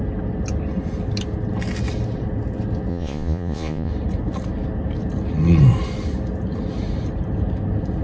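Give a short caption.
A man chewing a mouthful of grilled cheese sandwich.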